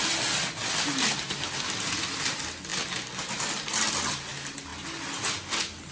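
Sheets of brown kraft packing paper crinkling and rustling as they are pulled out of a cardboard box, a continuous dense crackle with sharper crunches every second or so.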